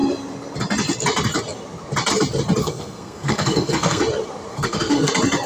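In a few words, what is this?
train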